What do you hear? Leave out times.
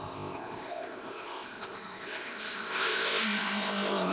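Racing hatchback's engine held at high revs as it climbs a hill-climb course, a steady high engine note.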